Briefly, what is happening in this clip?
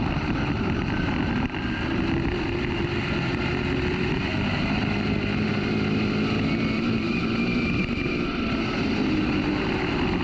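Dirt-track race car engine running hard under racing load, heard from an onboard camera, loud and continuous, its pitch wavering up and down as the car circles the track.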